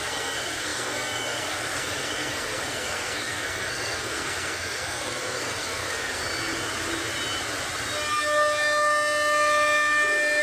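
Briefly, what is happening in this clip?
CNC router spindle milling a door panel: a steady whine over the noise of the bit cutting the board.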